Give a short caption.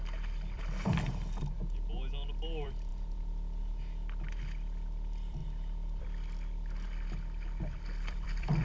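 A fish being played from a kayak on a spinning rod and reel: a steady low rumble.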